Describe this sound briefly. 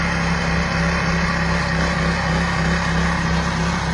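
Walk-behind garden tiller's small gasoline engine running steadily while tilling soil.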